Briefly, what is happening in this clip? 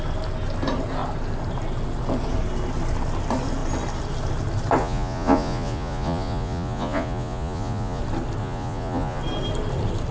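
Pumpkin pieces bubbling and sizzling in oil and water in a frying pan, with a wooden spatula stirring and a few sharp knocks against the pan.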